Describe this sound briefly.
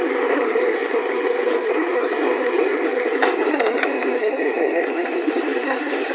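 JCB JS140 tracked excavator's diesel engine and hydraulics running steadily under digging load, with a few short, louder bursts.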